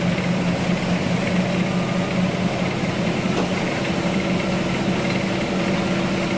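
KSRTC Sariga bus running at a steady cruising speed: the diesel engine's steady low drone under road and tyre noise. It cuts off suddenly near the end.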